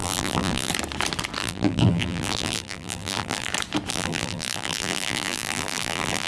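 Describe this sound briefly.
Foil blind bag crinkling and crackling in the hands as it is worked and opened, a quick, irregular run of crackles.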